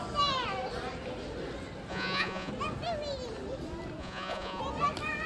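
Young children's high-pitched voices calling out and squealing, one sharp rising squeal about halfway through, over a steady background hubbub.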